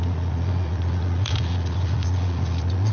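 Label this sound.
key fob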